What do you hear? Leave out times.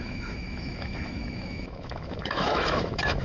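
Metal ladle clinking and scraping against a large metal pot while a coconut-milk fish curry is gently stirred.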